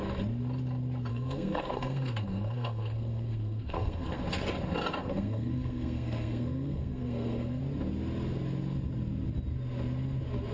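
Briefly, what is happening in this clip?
Toyota Land Cruiser 60-series rally truck's engine, heard from inside the cabin while driven hard over sand. Its pitch climbs and drops again and again as it is revved and shifted, over constant road noise.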